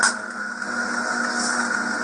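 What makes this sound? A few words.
plastic parts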